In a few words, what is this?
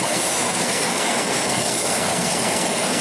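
train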